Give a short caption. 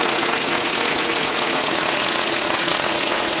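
Homemade Cockcroft-Walton high-voltage multiplier.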